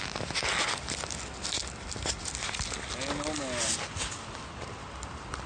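Rustling and scuffing handling noise close to the microphone, with a sharp click about two and a half seconds in, over a low outdoor rumble; a faint distant voice is heard briefly just after the click.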